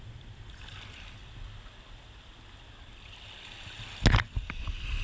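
Shallow seawater washing over a rocky reef, soft at first, then building to a louder rush of surf in the last second or two. A single sharp knock or splash about four seconds in is the loudest sound.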